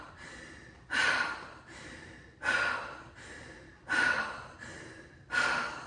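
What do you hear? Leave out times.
A woman doing Tummo breathing.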